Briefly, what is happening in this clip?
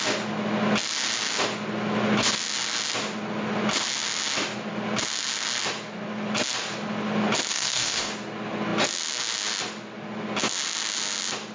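Wire-feed (MIG) welder tack-welding a thin sheet-steel patch panel.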